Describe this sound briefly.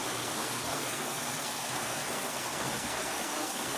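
Prewar Lionel O-gauge tinplate trains running on three-rail track: a steady metallic rolling clatter of wheels and motors.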